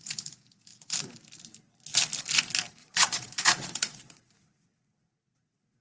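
Plastic wrapper of a Donruss baseball card pack being torn open and crinkled by hand, in a run of rustling bursts that stop about four seconds in.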